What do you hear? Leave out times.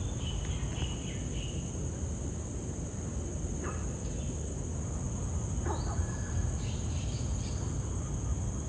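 Forest ambience: a steady high-pitched insect chorus, with short bird-like chirps and calls scattered through it over a low rumble.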